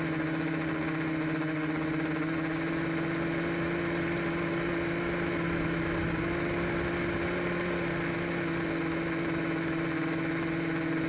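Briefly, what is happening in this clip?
Homemade quadcopter's electric motors and unbalanced propellers buzzing in flight, heard up close from a camera on the airframe.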